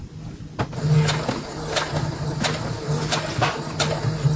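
Electric sewing machine stitching slowly through cotton fabric: a low motor hum with the needle clicking about three times a second, stopping briefly near the start.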